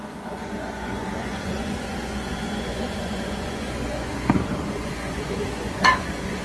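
A steady low machinery drone, with two sharp plastic clicks and knocks as the latches of a hard plastic breathing-apparatus case are unclipped and the lid is opened, the second louder.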